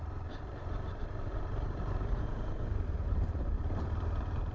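KTM 390 Adventure's single-cylinder engine running steadily on the move, a loud, even low rumble.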